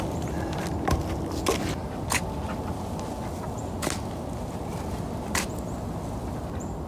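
Shovel digging into a compost pile: five short, sharp knocks of the blade, spaced unevenly over several seconds.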